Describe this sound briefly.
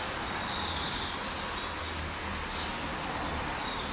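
Outdoor ambience: a steady low hum under faint, short bird chirps now and then.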